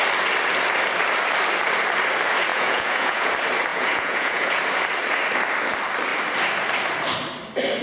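Audience applauding steadily, dying away near the end as a voice starts.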